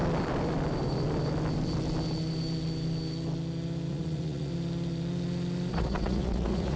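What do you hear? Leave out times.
The three Emax XA2212 brushless motors and propellers of a small tricopter droning in flight, heard close up through the onboard camera's microphone, their pitch drifting a little with the throttle.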